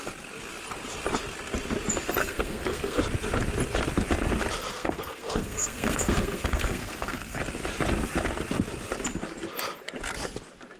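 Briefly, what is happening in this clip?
Mondraker Level R e-mountain bike clattering down a rocky trail: tyres knocking over stones and the bike rattling in quick, irregular hits.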